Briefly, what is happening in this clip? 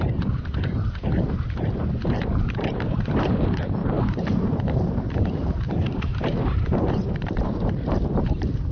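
Hoofbeats of a ridden horse moving over wet grass, a dense run of soft knocks with tack jingling, over a heavy low rumble of movement on the horse-mounted camera.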